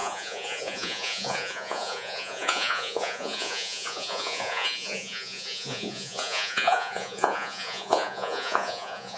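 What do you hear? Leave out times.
Metal spoon scraping and clinking against a small stainless steel pot while chopped fried tilapia and vegetables are stirred and tossed.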